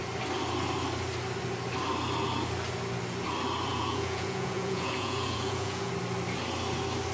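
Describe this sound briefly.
Harris Macey Omnibinder 9-pocket collator running.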